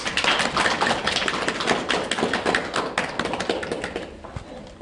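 Audience applauding: a dense patter of hand claps that starts suddenly and thins out over about four seconds.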